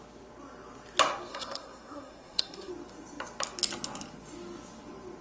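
Sharp little plastic clicks and rustles from handling a small pink dog toothbrush and taking off the clear plastic cap over its head. The loudest click comes a little over half a second in, with a quick cluster of clicks near the middle.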